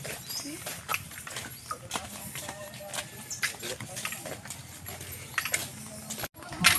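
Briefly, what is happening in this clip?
Footsteps of several people walking in flip-flops on a concrete path: an irregular run of light slaps and clicks.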